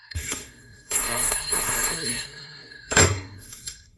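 Black desk telephone's bell ringing: a fading ring, then one more ring of about a second that dies away. Near the end the handset is lifted with a sharp clack.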